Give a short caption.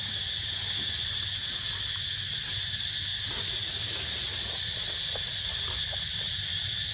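Steady, high-pitched chorus of forest insects, with faint scattered clicks.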